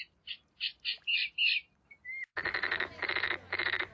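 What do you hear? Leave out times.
Birds chirping and trilling, with quick whistled rising and falling glides.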